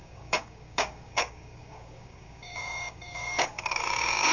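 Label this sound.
hard drive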